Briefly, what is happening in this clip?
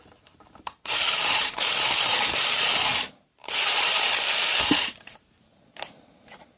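Black & Decker toy cordless drill running its plastic gear mechanism in two bursts.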